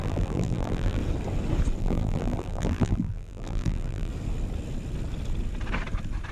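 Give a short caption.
Wind buffeting the camera microphone as a downhill mountain bike runs fast down a gravel trail, with the tyres rolling over loose stones and scattered knocks from the bike over bumps.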